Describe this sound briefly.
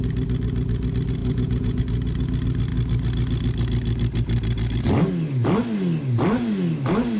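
1994 Suzuki GSX-R750 inline-four engine, on newly fitted ignition coils, idling through an aftermarket slip-on silencer.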